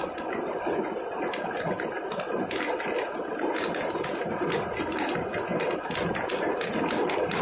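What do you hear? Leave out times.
Heavy downpour: dense rain falling on pavement and splashing, full of sharp individual drop clicks, steady throughout.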